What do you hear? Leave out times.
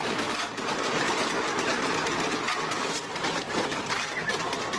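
Horse-powered treadmill driving a saw rig as a log is fed through it: a steady, dense mechanical clatter mixed with the rasp of the blade cutting wood.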